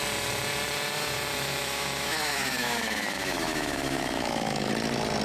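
Two-stroke Husqvarna chainsaw running, revved up about two seconds in. Its pitch then sags and it gets louder near the end as the chain bites into a pine beam.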